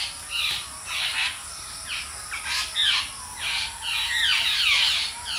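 Birds calling over and over, short calls that each fall in pitch, about two or three a second.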